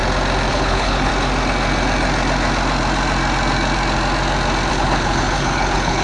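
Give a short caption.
2011 Case IH Magnum 280 tractor's six-cylinder diesel engine idling steadily.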